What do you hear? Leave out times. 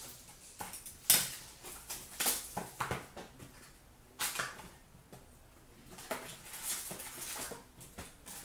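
Crackling and crinkling of a hockey card pack wrapper being torn open, along with handling of a cardboard card box: a run of short, sharp crackles.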